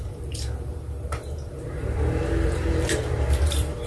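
Fingers tearing skin and meat off a whole roasted chicken: soft wet squishing with scattered small crackles and clicks.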